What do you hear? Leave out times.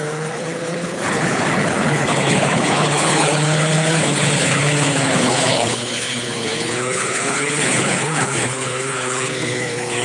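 125cc two-stroke shifter kart engines racing flat out. The pitch climbs again and again and drops back briefly at each gear change.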